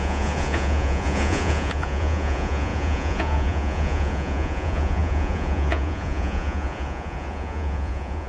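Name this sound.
passenger train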